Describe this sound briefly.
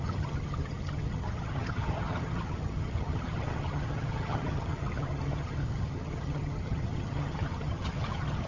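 Small sea waves lapping against a pebble shore, with scattered little splashes over a steady low rumble.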